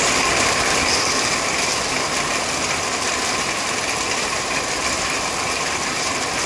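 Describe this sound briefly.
Steady rain falling on a corrugated metal roof.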